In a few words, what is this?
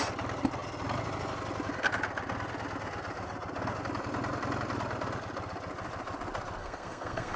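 motorcycle engine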